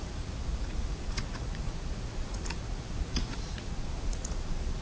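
Scattered light clicks of a computer mouse and keyboard, often in quick pairs, over a steady low hum.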